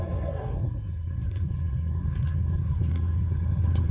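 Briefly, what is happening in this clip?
An approaching Canadian Pacific freight train: the lead diesel locomotive's engines make a steady low rumble that slowly grows louder.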